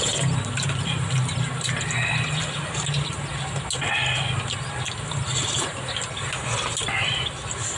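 Eating sounds: slurping and sipping instant noodle soup from plastic bowls, with scattered small spoon clicks, over a steady low hum.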